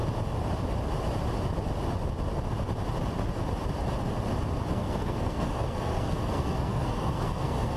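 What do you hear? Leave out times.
Renault Clio 182's 2.0-litre four-cylinder engine running hard at track speed, mixed with steady wind rush over a roof-mounted camera's microphone.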